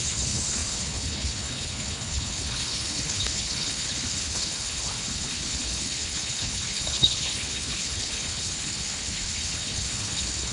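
Forest ambience: a steady low rumble of wind or handling on the microphone under a steady high hiss, with a few faint clicks and one short sharp snap about seven seconds in.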